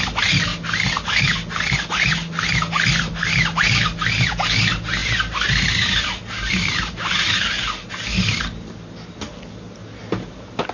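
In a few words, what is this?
lint roller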